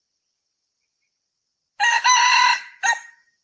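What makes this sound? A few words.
junglefowl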